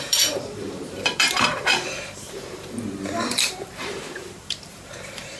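Hard shellfish shells clicking and clinking against each other and a ceramic plate as they are pried apart by hand, a few sharp clicks.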